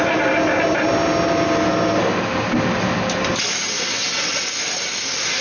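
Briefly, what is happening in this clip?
A steady hum with a few held tones.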